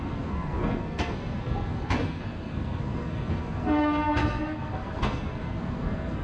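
Express passenger train running, heard from the open coach doorway: a steady low rumble with a few sharp clicks as the wheels cross rail joints and points. About three and a half seconds in, the locomotive's horn sounds one short blast.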